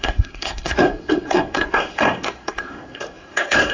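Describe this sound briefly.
Metal spoon beating a raw egg in a small plastic bowl.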